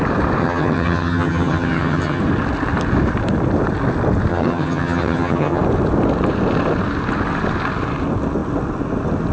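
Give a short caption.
Mountain bike riding along a gravel path.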